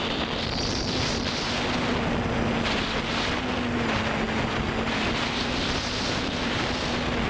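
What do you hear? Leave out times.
TBS Discovery Pro quadcopter's electric motors and propellers humming steadily, heard from the camera on board, with a pitch that drifts slightly up and down with the throttle. Wind rushes over the microphone as the craft flies fast and low.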